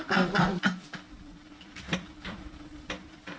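A man's laughter trailing off in a few short bursts, then a handful of faint, scattered clicks over a steady faint hum.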